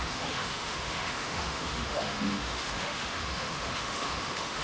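Rain falling steadily, with a few scattered drop ticks.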